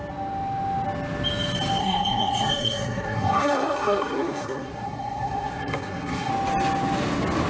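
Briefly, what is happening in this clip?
A level crossing alarm dings steadily in two alternating tones throughout.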